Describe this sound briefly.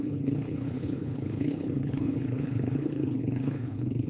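Motorcycle engine running steadily.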